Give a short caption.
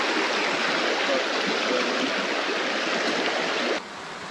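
Small mountain trout creek rushing and splashing over rocks in a steady hiss.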